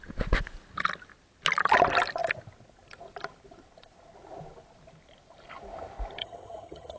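Shallow seawater sloshing and splashing around a waterproof action camera as it goes under the surface, with the loudest burst of splashing about one and a half seconds in, then quieter, muffled underwater gurgling.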